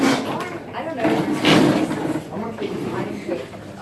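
Indistinct chatter of several students talking in a classroom, louder for a moment about halfway through.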